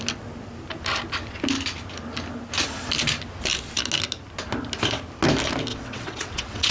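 Grey plastic drain pipe being handled and pushed into a plastic elbow fitting: a run of clicks, knocks and scraping rubs, busiest in the second half.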